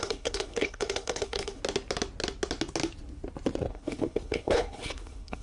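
Fingers and fingernails tapping and scratching fast on a large plastic yogurt tub and its lid, thinning out about two and a half seconds in, with one louder knock near the end.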